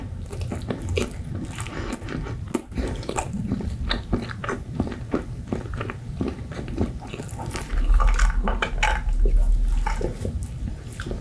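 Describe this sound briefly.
Close-miked eating sounds of pizza being bitten and chewed, with the crust crunching in many small crackles and clicks.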